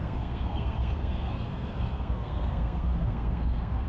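Outdoor street ambience with a steady low rumble.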